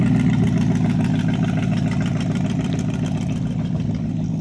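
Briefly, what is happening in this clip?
Engine of a custom-built open car running as the car drives away.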